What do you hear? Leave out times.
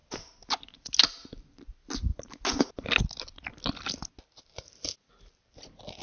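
Close-miked eating sounds: a person biting into and chewing jelly and candy foods, with crunches and chews in irregular bursts separated by short pauses.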